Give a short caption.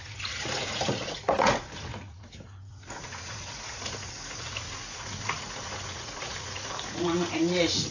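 Water running from a kitchen tap into a sink in a steady hiss.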